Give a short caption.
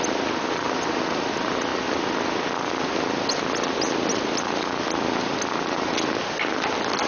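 Kitten purring steadily as it suckles and kneads, with many quick, soft clicks from its sucking.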